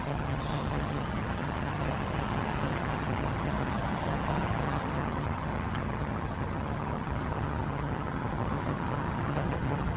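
Wind rushing over the microphone of a camera moving along a paved road, with a low rolling rumble that grows louder near the end.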